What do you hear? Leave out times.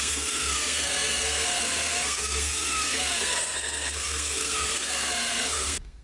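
Cordless drill boring a hole through a small wooden block with a twist bit.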